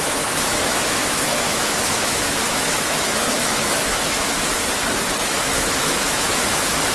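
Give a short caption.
Steady rain falling: a dense, even hiss, with now and then a slightly louder drop.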